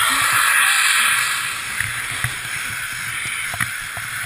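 Skis hissing and scraping over snow while skiing downhill, with wind buffeting the body-mounted camera's microphone. The hiss swells about a second in and then eases, with scattered clicks and knocks after that.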